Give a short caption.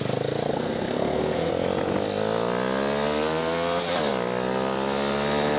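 Honda CBR250R single-cylinder engine through a Leo Vince LV One Evo II aftermarket exhaust, accelerating while ridden.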